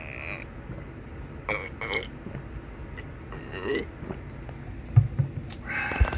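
A person sipping and swallowing a bottled coffee drink, with a few short gulping sounds. About five seconds in, the bottle is set down on the desk with a sharp thud.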